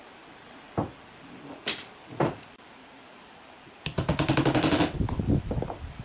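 Workshop sounds of wood and tools: a few separate knocks, then about a second of rapid rattling clatter just past the middle.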